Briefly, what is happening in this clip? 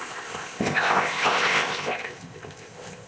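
Kitchen tap running into a stainless steel sink while hands squeeze and wash spongy boiled wheat gluten (kaofu) in the stream.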